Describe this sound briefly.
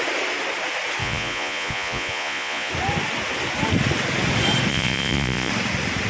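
Muddy floodwater of a river in spate rushing and churning, heard as a steady wash.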